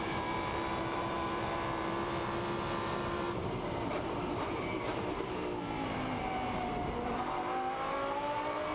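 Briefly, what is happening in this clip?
Lamborghini Huracán Super Trofeo's V10 engine heard from inside the race car's cabin at full racing speed. It holds high revs.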